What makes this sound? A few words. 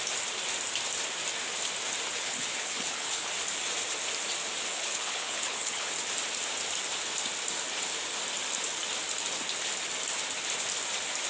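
rain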